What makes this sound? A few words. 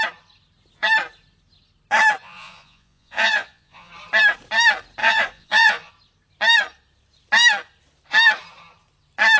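goose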